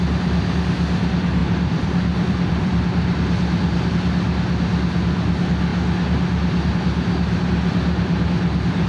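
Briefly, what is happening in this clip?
Tugboat's diesel engine running steadily under load while the tug pulls on the tow line to a grounded coal barge: a loud, deep, even drone with a fast low throb.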